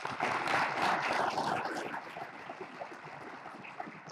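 Audience applauding, loudest in the first two seconds and then tapering off.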